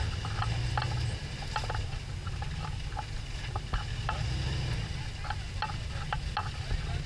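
Toyota FJ Cruiser's 4.0-litre V6 running low and slow as the truck crawls over rock, under a scatter of sharp, irregular clicks and ticks.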